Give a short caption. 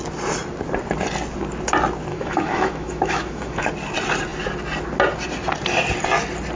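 Close-miked eating sounds of rice and Spam: chewing with many small wet clicks and smacks. A wooden spoon scrapes and taps a wooden bowl now and then, over a faint steady hum.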